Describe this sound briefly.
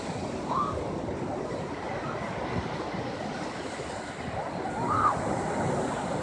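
Sea surf breaking on a sandy beach: a continuous wash of waves that swells and eases as each wave breaks and runs up the sand.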